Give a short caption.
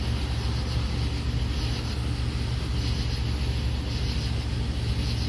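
Night insects chirping in an even, pulsing rhythm over a constant low hum.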